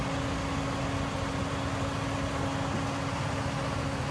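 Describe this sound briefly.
Vehicle engines idling steadily: a constant low hum.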